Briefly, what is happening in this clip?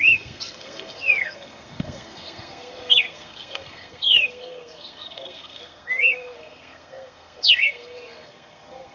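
Birds calling.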